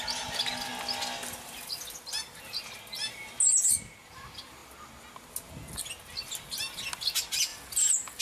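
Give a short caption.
Small songbirds chirping: many short, high calls repeated in quick succession.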